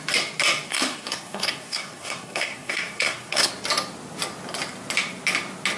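Cartridge puller being hand-screwed onto a Delta 1300/1400 shower valve body, giving a run of light metal clicks about three a second that fade toward the end.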